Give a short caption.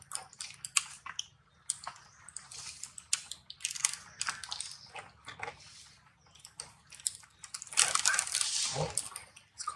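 Irregular rustling and crackling in short bursts that come and go, over a faint low hum.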